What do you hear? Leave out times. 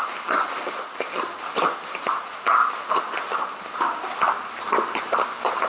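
Quick, irregular soft thuds and taps of several people's feet landing on exercise mats and the floor during mountain climbers.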